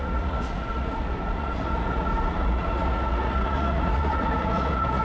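A passing vehicle: a low rumble with a steady two-tone whine, growing louder about two and a half seconds in.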